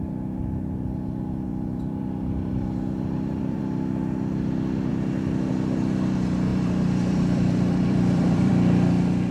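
ATV engines running at a steady pitch as the quads ride closer over a dirt trail, the sound growing slowly louder.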